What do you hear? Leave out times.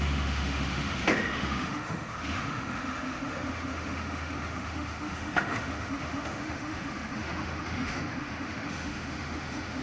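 Bedford truck's diesel engine running steadily at low speed as the loaded truck moves slowly.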